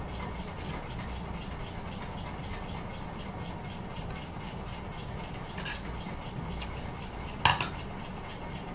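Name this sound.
spoon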